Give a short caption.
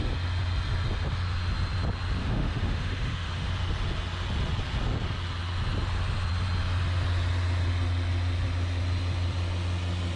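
Handheld electric polisher with a foam pad running steadily on a fiberglass gelcoat boat hull, working polish into the surface with a steady low hum.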